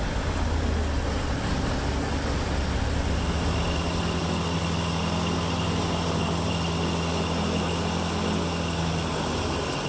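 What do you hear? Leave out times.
Rotax 912iS four-cylinder engine of a Van's RV-12iS running with the propeller turning, on its first run.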